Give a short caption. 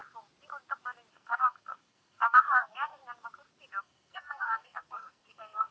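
A person's voice in short, broken phrases, thin and tinny with no low end, like speech heard over a telephone.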